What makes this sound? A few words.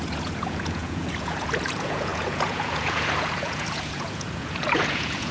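sea waves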